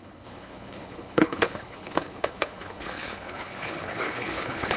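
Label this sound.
water tap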